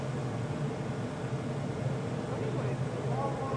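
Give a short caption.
Steady low drone of a glass-melting furnace and its exhaust hood running.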